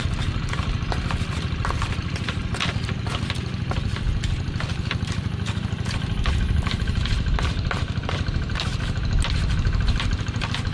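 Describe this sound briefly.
Sambal being ground by hand with a pestle in a mortar (ulekan and cobek): irregular clacks and scraping knocks over a steady low rumble.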